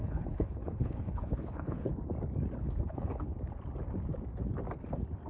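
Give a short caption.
Wind buffeting the microphone as a gusty rumble.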